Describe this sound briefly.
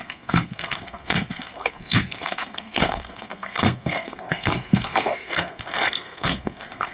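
Hands kneading a large mass of bread dough in a metal basin.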